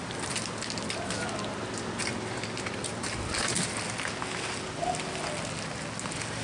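A cat scrambling down a tree trunk and onto dry garden mulch: faint scattered clicks and crackles of claws and paws, with a brief louder scuffle about three and a half seconds in as it reaches the ground.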